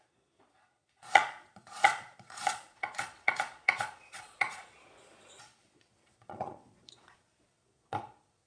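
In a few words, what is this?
knife chopping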